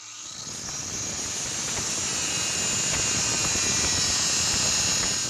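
Angle grinder running up to speed over about a second, then cutting steadily into a steel bolt head with a high whine and hiss, grinding off a bolt head that is irredeemably rounded off. The sound cuts off suddenly near the end.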